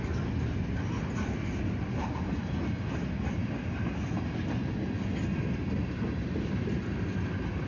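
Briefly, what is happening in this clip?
Freight train cars rolling past at speed.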